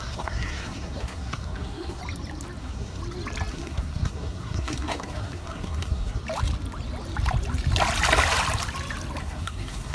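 Water splashing and trickling as a dense crowd of fish churns at the surface of a pond, with many small plops and slaps and one longer, louder splash about seven and a half seconds in.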